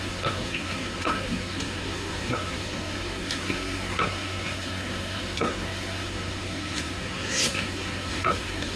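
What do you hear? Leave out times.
Wooden spoon clinking and scraping against a ceramic bowl while eating a rice bowl, with a few short slurps from the spoon. A low steady hum runs underneath.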